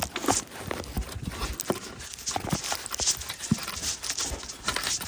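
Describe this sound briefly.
West Highland white terrier puppies bumping and pawing at a floor-level camera and tipping it over: irregular scrabbling, taps and knocks right on the microphone.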